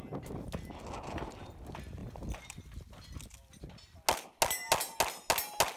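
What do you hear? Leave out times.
Rapid strings of shots from a 9mm major 2011 competition pistol, each hit answered by the clang and ring of steel targets.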